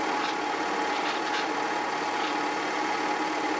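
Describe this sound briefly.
8mm movie projector running: a steady mechanical whir with a constant tone and scattered faint ticks from the film transport.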